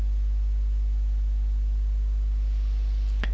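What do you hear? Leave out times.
Steady low hum of the recording chain under a pause in the narration.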